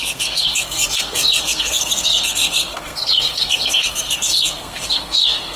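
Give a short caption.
A flock of birds chirping continuously, many short high chirps overlapping without a break.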